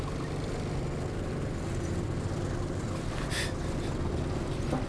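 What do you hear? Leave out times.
A motor vehicle's engine running steadily with a low rumble.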